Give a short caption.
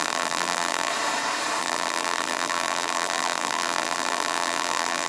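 Handheld gas torch burning with a steady hiss, its flame held on a turbo actuator housing to heat it.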